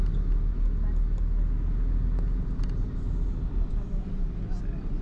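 Steady low engine and road rumble heard inside the cabin of a moving vehicle, with a few faint ticks.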